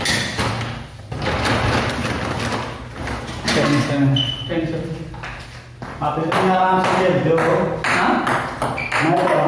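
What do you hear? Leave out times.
A table tennis rally.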